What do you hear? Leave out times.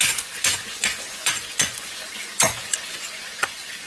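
Machete blade striking bamboo held against a wooden log.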